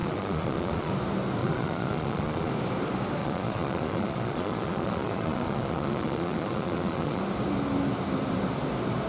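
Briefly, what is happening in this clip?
Steady ambient noise, an even rush with no distinct events, with faint steady hums under it.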